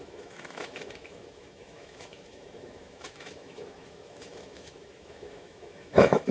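Knife cutting cooked cabbage leaves held in the hand, with a few faint crisp cuts and crunches. Near the end comes a louder, brief burst with a voice-like pitch.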